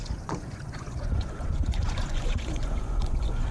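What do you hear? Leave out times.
Water splashing and sloshing at the side of a boat as a sturgeon, held by the tail, thrashes at the surface, in irregular splashes.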